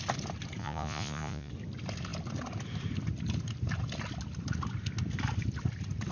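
Hands groping and sloshing through shallow muddy water and wet mud while hand-fishing, with small wet clicks and squelches and one louder thump near the end.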